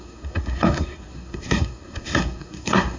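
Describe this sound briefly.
Kitchen knife slicing a white vegetable against a cutting board.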